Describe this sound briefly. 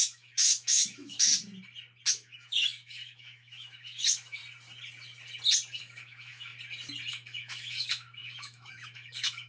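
Pet budgerigars chattering and warbling continuously.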